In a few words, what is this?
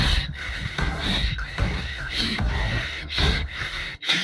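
breathing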